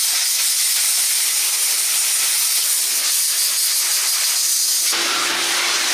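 Shop vacuum running, its hose nozzle sucking dirt off an RC truck's chassis: a loud, steady rush of air that deepens suddenly about four and a half seconds in as the nozzle moves.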